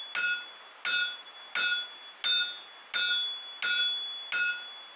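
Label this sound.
hammer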